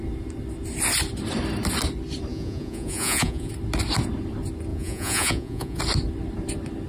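Pokémon trading cards being slid one at a time from the front to the back of a handheld stack: a faint swish of card stock and a light snap, about six times, roughly once a second.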